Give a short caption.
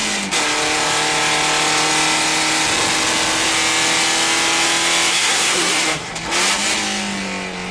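Porsche 944 Spec race car's four-cylinder engine heard from inside the cockpit at racing speed. Its pitch climbs steadily through each gear and drops sharply at each gear change. A few times the throttle lifts briefly and the pitch falls before it climbs again.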